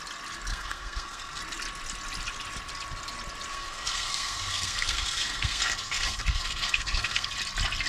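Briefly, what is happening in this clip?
Water running and splashing.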